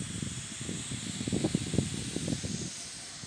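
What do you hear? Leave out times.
A steady high hiss.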